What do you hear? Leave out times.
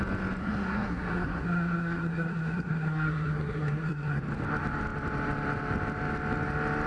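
Kawasaki Z1000's inline-four running through an aftermarket exhaust with its baffle fitted, at a steady cruise under heavy wind rush on the microphone.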